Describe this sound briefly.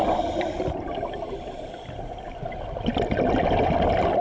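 Scuba diver's exhaled air bubbling out of the regulator underwater, muffled through the camera's underwater housing. It comes in about five bubbling bursts, one per breath.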